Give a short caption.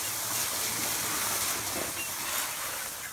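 Black oil sunflower seeds pouring from a feed sack into a galvanized steel trash can.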